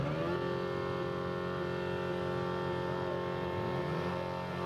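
Pit bike engines running in a crowded starting gate; within the first half second one revs up and then holds at high, steady revs.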